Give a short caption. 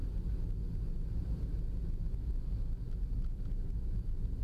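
Car driving at town speed: a steady low rumble of road and engine noise.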